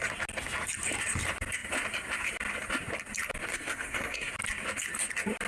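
Close-miked eating sounds: irregular wet chewing and mouth smacking, with the squelch of a bare hand squeezing and scooping curry-soaked rice.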